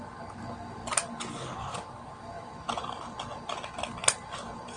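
Scissors cutting through a sheet of scratch paper: a few short, sharp snips, the loudest a little over four seconds in.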